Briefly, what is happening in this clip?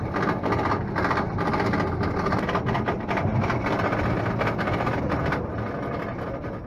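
Roller coaster lift hill.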